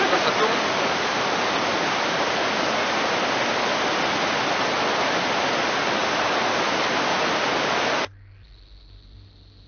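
Steady rushing hiss of running water, like a stream or small waterfall. It cuts off suddenly about seven and a half seconds in, leaving only a faint high tone and a low hum.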